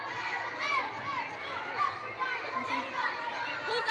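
Many children talking and shouting at once, a steady crowd of kids' voices with no single speaker standing out.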